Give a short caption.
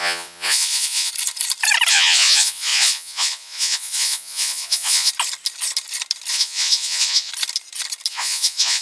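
Ratchet turning the forcing screw of a jaw puller, drawing a seized pulley off a small engine's crankshaft.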